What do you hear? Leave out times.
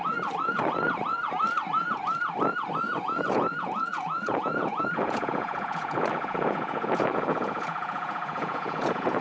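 Vehicle siren yelping.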